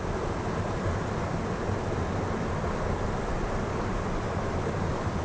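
Small rocky mountain creek rushing over stones, a steady, loud rush of water with no break.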